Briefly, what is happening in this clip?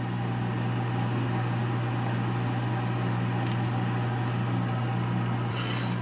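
A steady low mechanical hum with a hiss over it, unchanging throughout, and a few faint clicks of a metal spoon against the saucepan.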